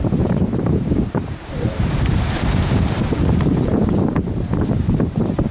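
Wind buffeting the camera's microphone: an uneven, gusting low rumble that eases briefly a little under one and a half seconds in.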